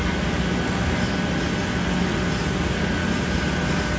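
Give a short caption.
Steady hum of a Biesse Rover A CNC router line's machinery running, with a few steady whining tones under it.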